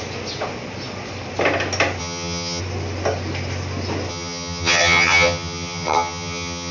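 A cooking utensil stirring vegetables in a red pot, with scattered knocks and clinks against the pot. About four and a half seconds in comes a quick cluster of louder clanks, the loudest sound here, and one more clank a moment later.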